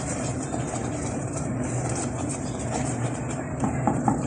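Steady hiss and low hum of a gas stove burner under a pan of sago simmering in milk, with a few faint scrapes of a wooden spatula stirring it near the end.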